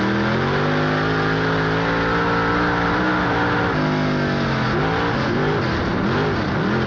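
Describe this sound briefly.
Dirt-track stock car engine heard from inside the cockpit, running hard down the straights and lifting off through the turns. The pitch climbs and holds on each straight.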